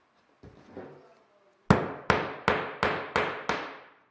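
Claw hammer tapping a small nail in, six quick strikes starting about two seconds in, each ringing briefly, to pin a thin wooden strip bent into a curve on the layout table. A couple of softer knocks come before the strikes.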